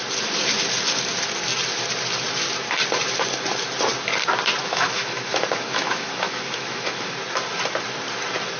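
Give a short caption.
Hard plastic parts clicking and clattering on a tabletop as small black plastic motor units are handled and fitted onto a plastic chassis plate: irregular sharp clicks, busiest in a few flurries, over a faint steady hum.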